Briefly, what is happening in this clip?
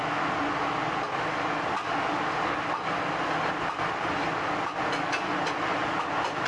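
Steady roar of a commercial kitchen's gas wok burner and ventilation, with a few low hum tones running through it and faint scattered clicks of a metal ladle in the wok.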